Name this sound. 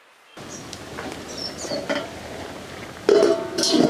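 pot lid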